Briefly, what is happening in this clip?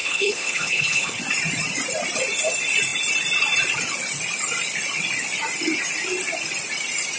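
Heavy rain falling steadily, with scattered drips and splashes close by.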